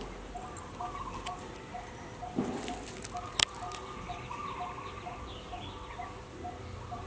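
Birds calling: a short note repeated evenly about twice a second under a higher cooing phrase that comes back every second or so, with a sharp click near the middle.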